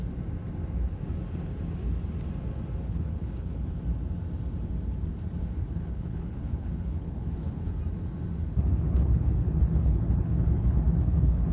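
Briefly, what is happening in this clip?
Cabin noise of an Airbus A350-1000 with Rolls-Royce Trent XWB engines, heard from a window seat over the wing.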